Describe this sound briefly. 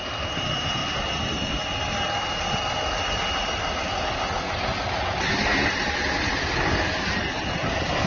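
Massey Ferguson loader tractor's diesel engine running close by while it handles round bales, with a faint steady high whine.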